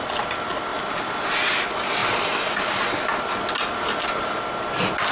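A few scattered light clicks and taps of fingers handling the wire connectors and plastic parts of a pressure cooker's control board, the loudest near the end.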